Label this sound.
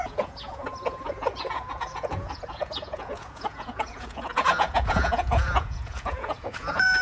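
rooster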